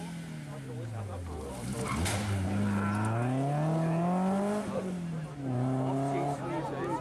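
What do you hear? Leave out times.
BMW E30 rally car at speed on a tarmac stage: the engine note falls as it slows for a corner.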